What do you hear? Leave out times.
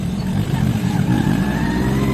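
Scooter engine running on the move.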